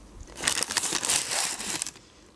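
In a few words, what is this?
paper packaging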